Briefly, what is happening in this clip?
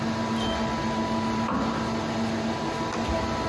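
Steady machine hum with a few fixed tones.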